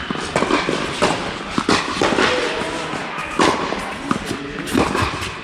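Tennis rally on an indoor court: a string of sharp knocks from the ball striking rackets and bouncing on the court, the loudest about two, three and a half and five seconds in.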